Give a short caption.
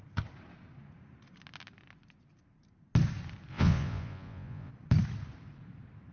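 Aerial firework shells bursting: about fifteen sharp booms in irregular clusters, with short lulls between them, each trailing off in an echo.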